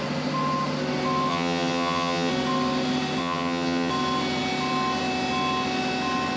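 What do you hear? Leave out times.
John Deere 9770 STS combine's engine running steadily as the machine drives over rough ground.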